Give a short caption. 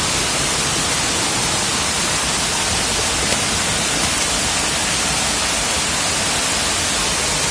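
Steady high hiss with no distinct events.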